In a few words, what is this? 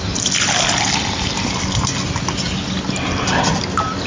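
pouring liquid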